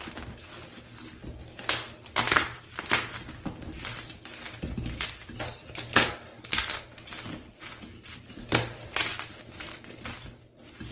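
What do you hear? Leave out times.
Blocks of gym chalk crushed and crumbled in the hands over a bed of broken chalk and powder: an irregular run of crunches and crackles, some loud, some soft.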